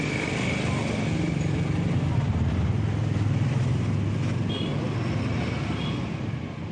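A motor vehicle engine running steadily with a low drone that grows slightly louder through the middle, with a faint brief high squeak a little after halfway.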